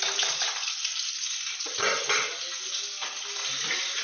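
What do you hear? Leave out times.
Chicken pieces deep-frying in hot oil: a steady sizzling hiss with fine crackle throughout.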